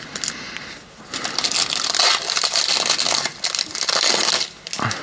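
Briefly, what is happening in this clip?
A foil trading-card pack being torn open by hand, its wrapper crinkling. There are a few faint ticks first.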